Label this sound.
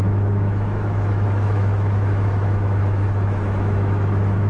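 bus engine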